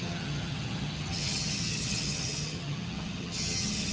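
A steady low mechanical hum, with a loud hiss that starts about a second in and stops about two seconds later.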